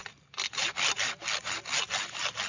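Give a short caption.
Curved hand pruning saw cutting through a living fig branch in quick back-and-forth strokes, in runs broken by short pauses.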